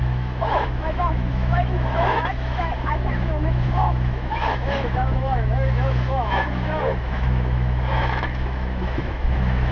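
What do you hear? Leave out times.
Sailing catamaran motoring under way: a steady engine hum with water rushing past the hulls.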